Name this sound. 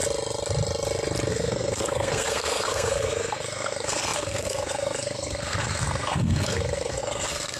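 boat engine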